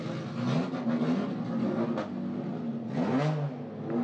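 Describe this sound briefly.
Porsche 911 flat-six with a custom exhaust (quick-release muffler and test pipe) being revved over and over, the pitch climbing and falling with each throttle blip and settling back toward idle between them, with a few short lulls.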